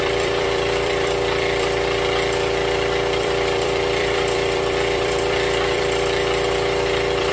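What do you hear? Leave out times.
Air compressor running with a steady hum.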